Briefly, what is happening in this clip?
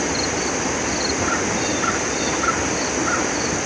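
Summer insect drone, steady and high, with a faint evenly repeated chirping.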